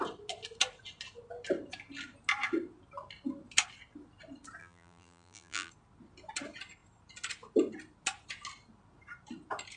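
Screwdriver and metal parts clicking and tapping on a Bosch inline diesel injection pump from a Mitsubishi 8DC engine as it is taken apart: irregular light metallic clicks, a few of them sharp, with soft knocks in between.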